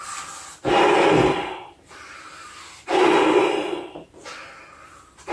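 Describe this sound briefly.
A man inflating a 24-inch Belbal latex balloon by lung power.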